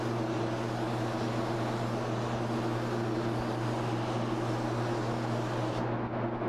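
Spray gun spraying finish: a steady hiss of air over a steady motor hum. The high part of the hiss drops away for about a second near the end.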